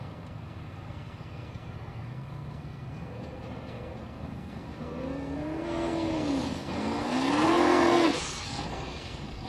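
Formula Offroad buggy's engine revving hard in rising and falling sweeps as the buggy claws up a steep dirt slope. The revs peak at their loudest near the end, then cut off sharply as the buggy rolls over.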